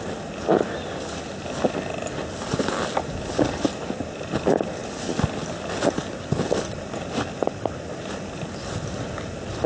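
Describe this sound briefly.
Footsteps of a person walking through dry grass and forest ground.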